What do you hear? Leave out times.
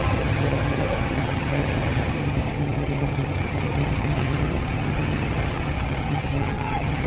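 A crane's engine running steadily, its low hum shifting in pitch a few times as the suspended Ganesh idol is lifted and lowered.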